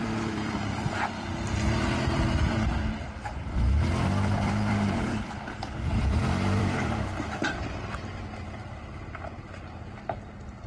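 Chevrolet Colorado ZR2 pickup's engine revving in four rising and falling surges as it crawls up a steep slickrock slope, then settling to a quieter drone as the truck moves off. A couple of sharp clicks come in the last few seconds.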